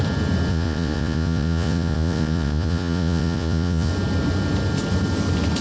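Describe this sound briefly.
Inside an electric multiple-unit commuter train leaving the station.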